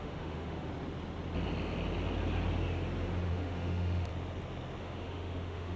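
Vehicle engines running as trucks push through deep floodwater, a steady low rumble under the wash and rush of moving water. The water noise grows louder about one and a half seconds in.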